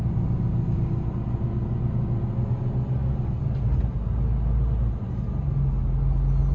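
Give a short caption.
Diesel truck engine and road noise heard from inside the cab while driving: a steady low drone, with the engine note shifting up and down a few times.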